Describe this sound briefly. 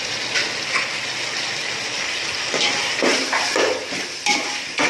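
Pressure-cooked mutton pieces with onions, tomatoes and ginger-garlic paste sizzling in oil in a metal pot.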